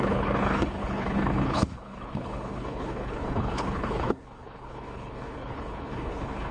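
Nissan Diesel CK482 truck's diesel engine idling steadily, with three sharp knocks as a person climbs the metal steps into the cab; the engine sounds quieter after the later knocks.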